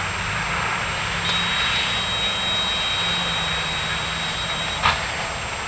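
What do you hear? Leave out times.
Distant fire of a burning chemical freight train: a steady rushing noise broken by sharp cracks.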